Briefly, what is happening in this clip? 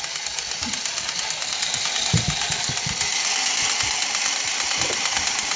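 A 1960s tin battery-operated toy helicopter running: its small electric motor and gears whir and rattle steadily while the rotor spins.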